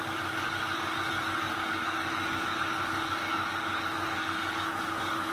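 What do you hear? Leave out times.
Metal lathe running steadily while a turning tool cuts an aluminium bronze bar, throwing small chips.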